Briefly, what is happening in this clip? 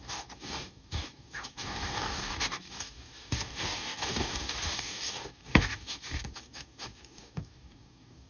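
Linen thread being drawn through the stitching holes of folded cotton printmaking paper and pulled into kettle stitches at the spine: short rasping pulls and paper rustling, with a few light taps.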